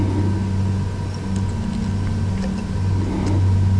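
A low, steady hum, with a few faint light clicks from hands working thread over a foam fly body at the vise.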